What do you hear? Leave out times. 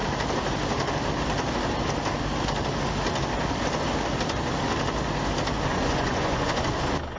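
Vintage combine harvester at work: its engine and threshing machinery run as a loud, steady mechanical din. The tone shifts abruptly a few times.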